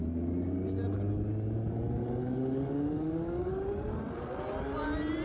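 Kawasaki Z800's inline-four engine accelerating hard, its pitch rising steadily for several seconds and then dropping at a gear change right at the end, with wind noise.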